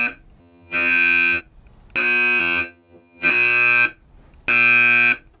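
Edwards Adaptahorn fire alarm horn sounding in alarm after a manual pull station was pulled: loud blasts of one steady pitch, each under a second long, five of them evenly spaced about 1.3 seconds apart.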